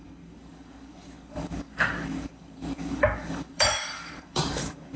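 Stainless steel ladle and spoon clinking and knocking against stainless steel pots as the chowder is stirred and ladled, with one ringing metal clang about four seconds in. A low steady hum runs underneath.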